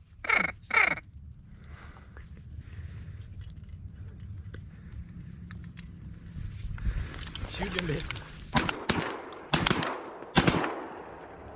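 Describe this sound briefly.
Hand-blown duck calls in short groups of rising-and-falling whistled notes, wigeon-whistle style, with some lower notes mixed in, used to call in a passing flock.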